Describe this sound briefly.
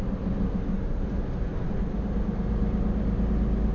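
Hino heavy truck's diesel engine and road noise heard inside the cab while cruising at highway speed: a steady low drone with an even rumble.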